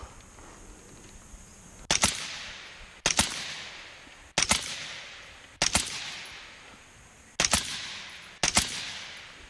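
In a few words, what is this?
rifle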